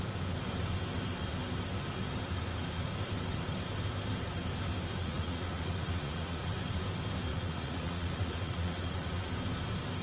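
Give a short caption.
Steady flight-deck noise in an Airbus A320 cruising on approach: an even rush of air over a low hum, unchanging throughout.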